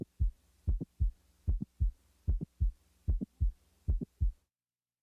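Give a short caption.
Heart sounds with a mid-systolic click: a steady run of short lub-dub beats with an extra click between them, the click being the sign of mitral valve prolapse.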